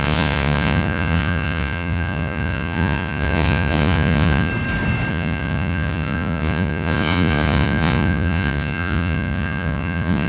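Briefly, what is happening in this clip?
Double-stack intermodal container train rolling past: a steady rumble of wheels on rail.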